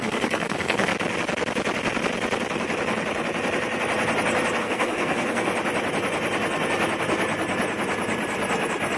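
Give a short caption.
Helicopter engine and rotor running, heard from inside its open-door cabin.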